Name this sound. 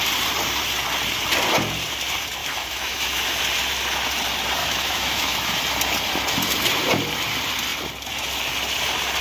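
concrete pump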